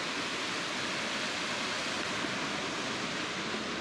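Ocean surf breaking and churning against rocks: a steady rushing noise.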